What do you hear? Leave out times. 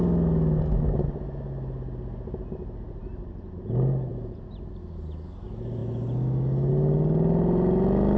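Mercedes-AMG CLS 63 V8 exhaust heard right at the tailpipes.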